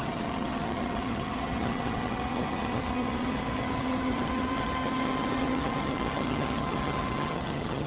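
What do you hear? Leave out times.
Ferrari 333 SP's V12 engine heard onboard at racing speed.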